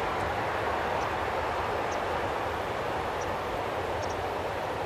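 Boeing 737-800's CFM56-7B jet engines running at low power as the airliner rolls slowly and turns off after landing: a steady rush of jet noise.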